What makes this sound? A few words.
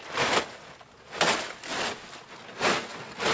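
tarp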